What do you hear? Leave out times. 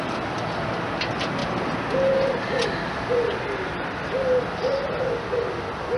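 A pigeon or dove cooing.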